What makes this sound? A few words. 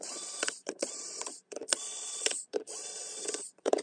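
electric screwdriver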